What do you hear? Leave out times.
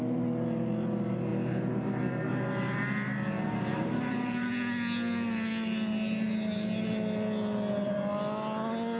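Ice-racing cars' engines revving, several overlapping, their pitch climbing and dropping as they accelerate and ease off.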